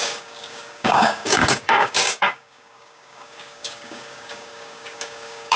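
Clatter of glasses and dishes on a table: a quick run of loud knocks and clinks about half a second in, lasting a second and a half, then a few light clicks near the end, over a faint steady hum.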